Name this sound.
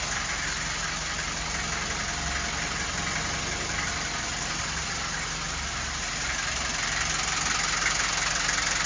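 diesel engine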